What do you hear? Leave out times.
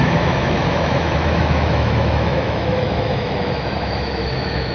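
Tokyu 3000 series electric train running, heard from inside the passenger car: a steady rumble of wheels and running gear with a faint whine slowly falling in pitch, the whole sound growing quieter.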